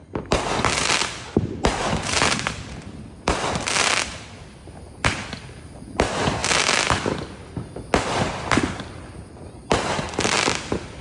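Fireworks going off in quick succession: about a dozen sharp bangs, many followed by a second or so of hiss.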